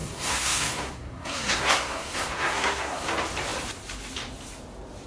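The cutting head of a long rail trimmer sliding along its track through a large banner sheet, with repeated swishing and scraping of the sheet as it is cut and handled.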